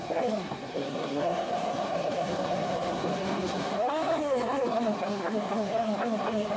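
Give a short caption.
Honda HSV-010 GT's 3.4-litre V8 race engine warming up just after being started.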